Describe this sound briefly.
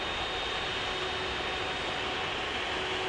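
Jet airliner engines running loud and steady.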